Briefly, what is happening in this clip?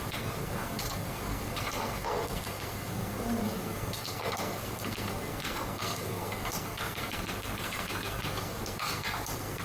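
Keystrokes on a computer keyboard while code is edited.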